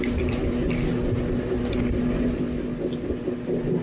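Close-miked chewing of a soft white-bread sandwich, wet and squishy, with many small mouth clicks scattered through.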